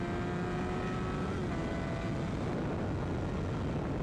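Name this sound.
motorcycle engine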